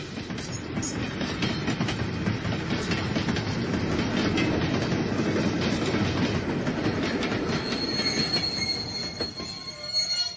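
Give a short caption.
Electric model trains running along plastic sectional track with a steady rattle of wheels over the rails.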